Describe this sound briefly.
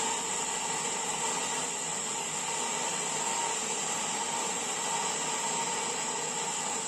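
Handheld canister gas torch burning with a steady hiss as its flame heats a copper pipe joint for brazing.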